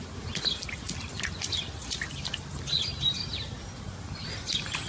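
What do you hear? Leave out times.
A toddler's rubber wellington boots stepping and splashing in a shallow muddy puddle, a string of light, irregular splashes, with birds chirping now and then in the background.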